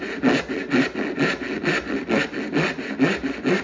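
Dovetail saw, freshly filed rip and set, cutting a kerf into a wooden board in steady rasping strokes, about two a second.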